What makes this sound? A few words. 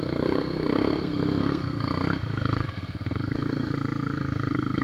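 ATV engine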